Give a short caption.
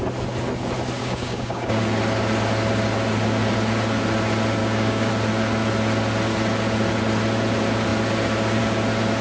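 Motorboat engine running steadily under way, with the rush of its churning wake and wind on the microphone.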